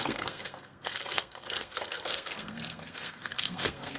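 Crinkling of plastic packaging handled in the hands while rings are taken out: a run of short, irregular crackles.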